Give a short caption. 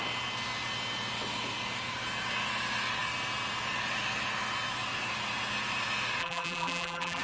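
Handheld heat gun running steadily, its fan motor giving a constant hum while it heats vinyl wrap film.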